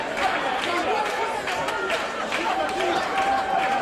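A group of people singing together on stage and clapping along in a steady rhythm, about two to three claps a second; near the end one voice holds a long note.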